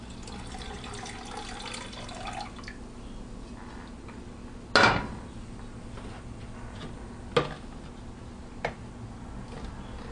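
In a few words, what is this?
pouring liquid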